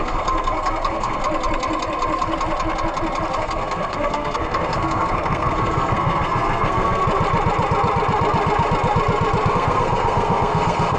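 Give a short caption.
Small engine of a motorized outrigger fishing banca running steadily while the boat is underway, with water splashing along the hull.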